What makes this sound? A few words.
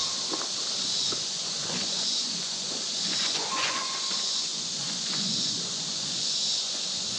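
insects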